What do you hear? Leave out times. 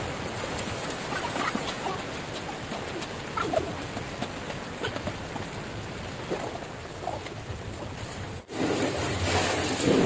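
Steady hiss of heavy rain mixed with the sizzle of krupuk crackers frying in hot oil in a wok, with a few faint short chirps.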